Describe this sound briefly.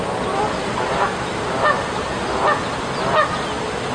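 Domestic geese honking.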